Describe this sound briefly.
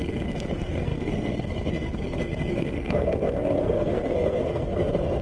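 HH-60 Pave Hawk helicopter's turbine engines and rotor running steadily in a hover, heard through the open cabin door, with a steady high whine over the rushing noise.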